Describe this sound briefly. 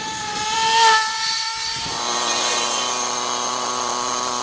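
Nitro RC buggy engines screaming at high revs, pitch swooping up and down with the throttle as the buggies race past.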